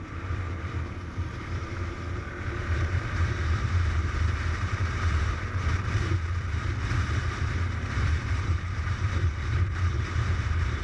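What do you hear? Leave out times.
Kawasaki motorcycle ridden at road speed: engine running under heavy wind buffeting on the bike-mounted microphone.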